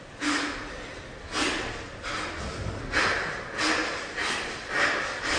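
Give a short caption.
Dancers' forceful breaths, sharp hissing exhalations repeated about a dozen times.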